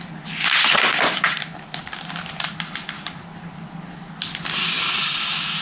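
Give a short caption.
A paper page of a hardcover picture book being turned by hand: rustling.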